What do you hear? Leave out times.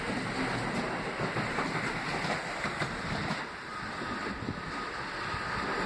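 An R160B subway train with Alstom propulsion departs and passes close by. Its wheels rumble steadily on the rails.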